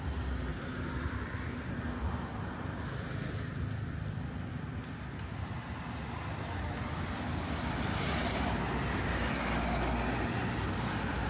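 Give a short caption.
Road traffic.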